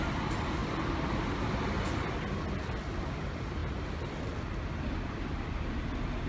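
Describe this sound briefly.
Bus engines running as buses move through a station bus terminal.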